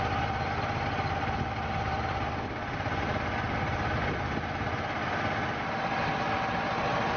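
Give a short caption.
Small wooden river boat's engine running steadily under way: a constant drone with a steady whine over it.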